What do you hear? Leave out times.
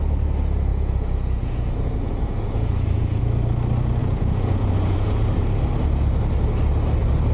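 Motorcycle engine running under way.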